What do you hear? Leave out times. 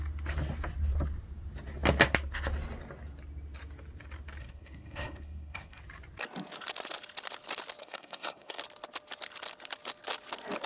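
Scissors snipping through printed paper, with the sheet rustling and crinkling as it is turned.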